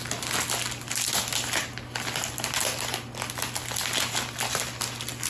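Plastic packaging of spring roll pastry sheets crinkling as it is handled, a dense, irregular run of crackles.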